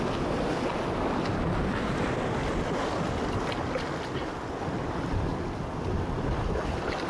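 Wind buffeting the microphone over the wash of sea waves on the shore: a steady rushing noise, with a few faint clicks in the second half.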